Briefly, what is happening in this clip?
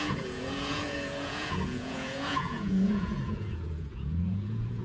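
Nissan Patrol's swapped RB25DET turbocharged straight-six revving hard as the truck spins its tyres through deep mud, held at high revs with the pitch wavering.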